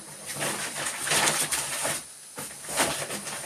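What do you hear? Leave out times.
Someone rummaging for a piece of wire: irregular clattering, rustling and knocks of objects being moved about.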